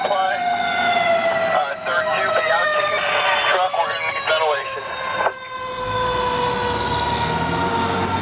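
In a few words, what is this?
siren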